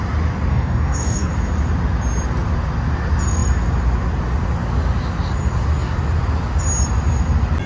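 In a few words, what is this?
crossing bell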